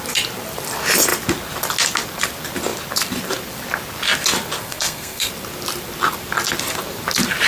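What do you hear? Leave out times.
Close-up eating sounds of rice with milk curry eaten by hand: chewing and wet mouth smacks, heard as many short, irregular clicks.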